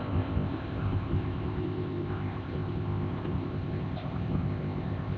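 Ferry diesel engines running steadily, a constant low drone with a hum, under an even rushing noise.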